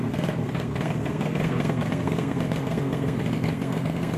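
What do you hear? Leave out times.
A 200 cc underbone drag-race motorcycle engine running loud and steady at a fast idle.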